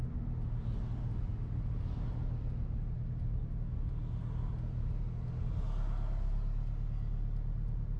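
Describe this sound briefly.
Turbocharged Honda K20 inline-four of an Acura RSX Type-S running on the road.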